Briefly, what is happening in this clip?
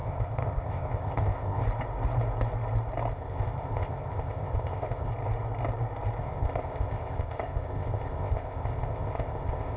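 Steady, loud rumble of a bicycle rolling over a concrete path, mostly tyre and frame vibration with wind noise, heard through a handlebar-mounted GoPro.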